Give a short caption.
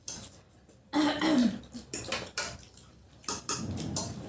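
Forks clicking and scraping against plastic plates as two people eat noodles, with a run of small irregular taps.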